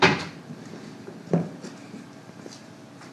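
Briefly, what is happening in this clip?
Scattered short knocks and clicks on hard surfaces.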